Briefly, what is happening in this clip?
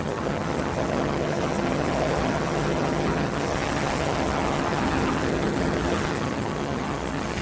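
A big ocean wave surging up a narrow rock channel, its white water rushing and churning.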